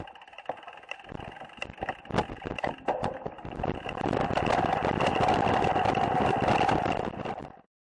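Mountain bike riding over a dirt singletrack: clattering and rattling as the bike jolts over bumps, with tyre and wind rush that builds louder from about halfway through, then cuts off just before the end.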